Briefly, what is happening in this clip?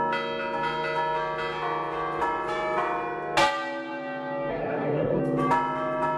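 A concerto of six church bells tuned to D, cast by the Picasso foundry, struck by hand in the Ligurian 'a ducale' style: the clappers are pulled against the fixed bells in a rapid, continuous pattern.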